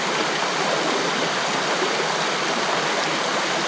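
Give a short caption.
River water running over a shallow stony riffle: a steady, even rushing.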